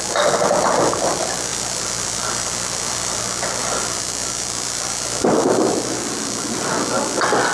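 Candlepin bowling alley with a steady low hum. About five seconds in comes a sudden loud thud as the small ball is delivered onto the wooden lane, and it keeps rumbling as it rolls toward the pins.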